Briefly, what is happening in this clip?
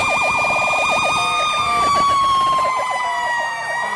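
Sirens of several passing fire trucks sounding at once: overlapping slow wails and fast yelps.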